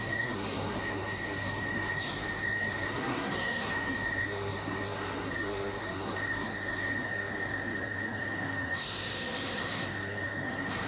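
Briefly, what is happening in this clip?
Steady industrial machinery noise from a hot steel bar heating and roller line: a high-pitched whine that sinks slowly and slightly in pitch over a low electrical hum.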